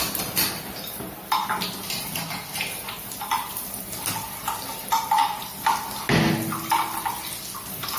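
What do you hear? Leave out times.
Irregular metallic clinks and knocks of an adjustable wrench and hands working on a chrome wall-mounted kitchen sink mixer while its nuts are tightened onto the wall fittings.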